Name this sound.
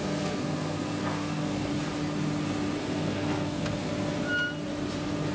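block making machine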